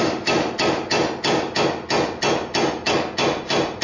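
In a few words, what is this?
hammer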